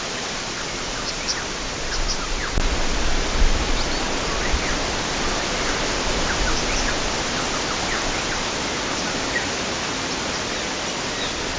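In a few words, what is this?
wind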